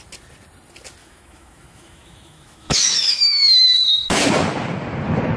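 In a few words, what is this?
firework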